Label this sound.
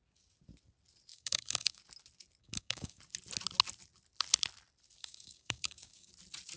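rustling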